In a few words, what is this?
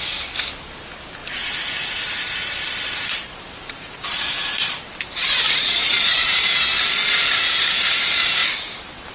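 toy electric motor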